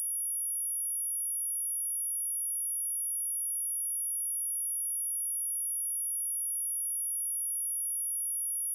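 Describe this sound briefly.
A pure 10,307 Hz sine-wave test tone: a single steady, very high-pitched whistle at constant level, played to test a speaker or shake dust and water out of it.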